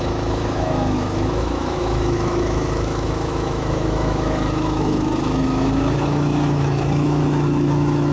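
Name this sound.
straw blower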